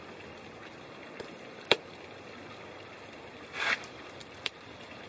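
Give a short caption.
Soft clicks and scrapes of a spoon shaping greens patties.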